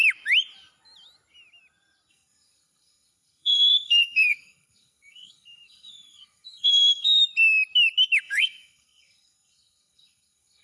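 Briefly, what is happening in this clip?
Oriental magpie-robin (kacer) singing.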